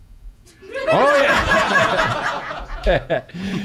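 A live audience laughing, starting about a second in and lasting about two seconds, followed by a man's brief "ouais".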